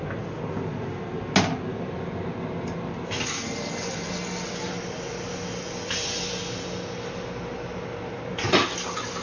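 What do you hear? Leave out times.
A railcar restroom sink's fixtures run in short bursts: a hiss.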